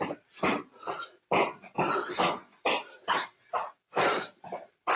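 A man panting hard, with short, breathy bursts about two a second, out of breath from jumping leg-swing exercises.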